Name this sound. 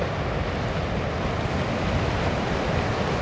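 sea waves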